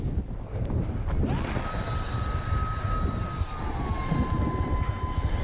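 Avalanche snow rushing and wind buffeting the microphone, a loud dense rumble, as the snowboarder is swept down the slope. About a second in, a steady high whistle comes in and drops slightly in pitch about three and a half seconds in.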